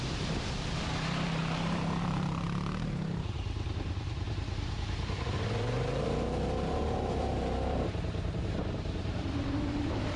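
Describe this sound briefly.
All-terrain vehicle engine running under way, its pitch rising and falling again and again as the throttle is opened and eased off.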